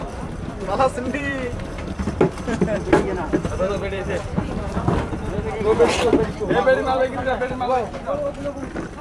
Hidd, Bahreïn - Marché aux poissons de Hidd - Bahrain
Fin de journée au marché aux poissons de Hidd - Bahrain
Hidd fish Market - Bahrain